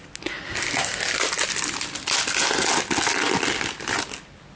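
Plastic foil sachet of Panini Adrenalyn XL trading cards being torn open and crinkled in the hands: a run of crackling rustles with a sharp tear about two seconds in.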